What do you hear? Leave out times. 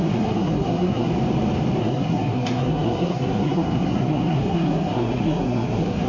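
Steady cabin drone of a Boeing 747-400ER in flight: its General Electric CF6 turbofans and the rush of air past the fuselage, heard from inside the cabin.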